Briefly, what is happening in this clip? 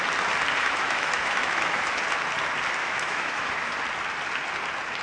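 Concert audience applauding steadily after an opera aria.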